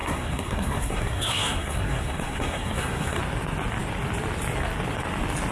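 Steady rain falling on wet paving and grass, with scattered drips ticking. About one and a half seconds in there is one brief, sharp noise, the loudest sound here.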